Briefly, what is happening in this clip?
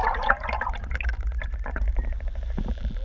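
Underwater sound through a camera housing: a steady low rumble of water moving past the pole-mounted camera, with many sharp clicks, a rapid buzzing pulse train and a few brief rising whistles from a pod of pantropical spotted dolphins.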